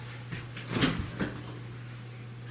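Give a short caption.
Kitchenware handling over a steady low hum: a sharp knock as a stick of butter is set into a nonstick frying pan on a stove.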